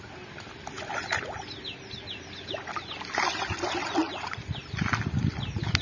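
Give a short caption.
A large hooked catla thrashing at the water's surface, with four or so splashes.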